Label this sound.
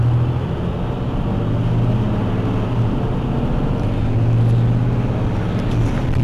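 bus engine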